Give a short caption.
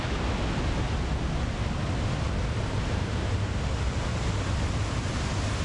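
Powerful waterfall and the white water churning below it, heard close up: a loud, steady rush of water.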